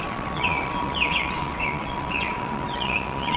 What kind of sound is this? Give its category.
Soundscapes > Nature